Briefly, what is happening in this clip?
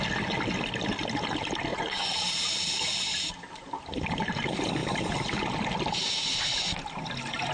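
Scuba diver breathing through a regulator underwater: a short hiss on each inhale.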